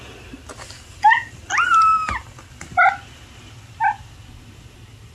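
Young kittens mewing: four thin, high-pitched calls, the second one longer and drawn out.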